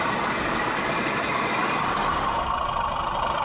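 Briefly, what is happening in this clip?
OO gauge model diesel locomotive running with a rake of mineral wagons: a sound decoder plays a steady diesel engine note over the rattle of wheels on the track.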